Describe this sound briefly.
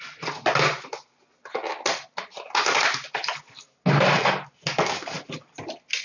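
Hands handling trading-card boxes and packaging on a glass counter: an irregular run of rustles, scrapes and knocks.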